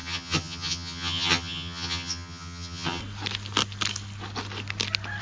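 Knife cracking and cutting through spiny lobster tail shells on a plastic cutting board: a string of irregular sharp cracks and clicks, the sharpest about half a second in. A steady low hum runs underneath.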